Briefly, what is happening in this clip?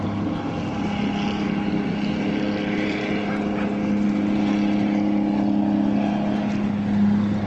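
Jet boat engine running hard at high revs.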